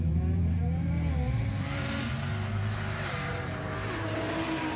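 Single-turbo LS V8 in a Holden VH Commodore SLE street car at full power down a drag strip. It is loudest over the first second and a half, then fades as it draws away, its pitch rising and dipping.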